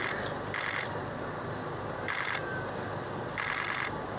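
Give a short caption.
Press cameras firing shutter bursts.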